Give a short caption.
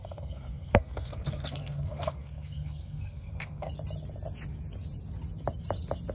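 A dachshund playing with a ball on concrete paving: rapid clicks and taps of its claws and the ball on the stone, coming in clusters. Birds chirp in the background.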